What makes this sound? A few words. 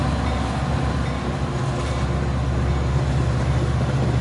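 passenger train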